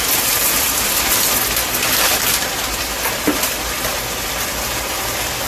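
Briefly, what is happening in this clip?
Thick meat filling bubbling steadily in a pan on high heat as its sauce cooks down.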